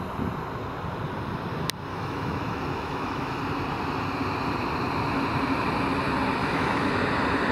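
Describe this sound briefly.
EP09 electric locomotive passing at close range.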